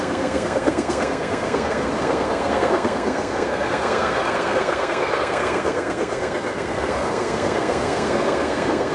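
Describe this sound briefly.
Freight train of covered hopper cars rolling past at speed: steady, loud wheel-on-rail noise with a faint high squeal that comes and goes.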